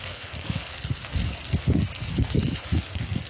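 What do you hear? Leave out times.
Salmon fillets frying in hot oil in a large pan.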